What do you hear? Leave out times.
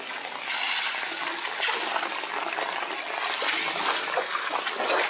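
Heavy downpour with storm runoff streaming across a flooded gravel driveway and yard.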